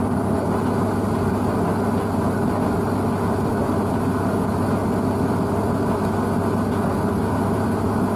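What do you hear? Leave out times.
Blomberg WNF9448 front-loading washing machine spinning its load at speed: a steady, even drum and motor hum with no change in pitch.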